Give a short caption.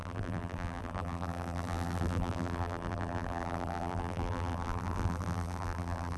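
Street traffic: a steady rumble of engines and tyres.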